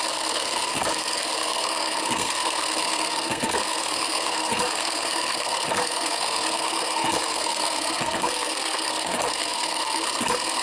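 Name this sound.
model engine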